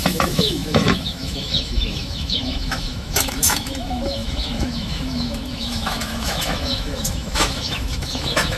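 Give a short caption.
Outdoor rural ambience with birds chirping and a dove cooing.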